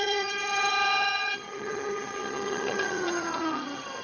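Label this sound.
router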